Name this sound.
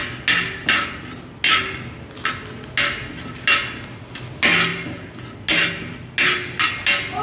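spoon on griddle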